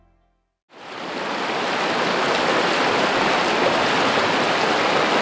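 Shallow mountain river rushing over rocks and stones in fast rapids: a steady rush of flowing water that starts about half a second in, after a moment of silence.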